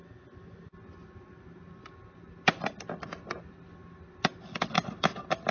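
Steel beads of a magnetic tracing board clicking into their holes under a magnetic stylus as a letter is traced: a short run of sharp clicks, then a quicker run of a dozen or so near the end.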